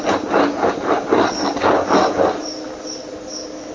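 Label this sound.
frosting scraper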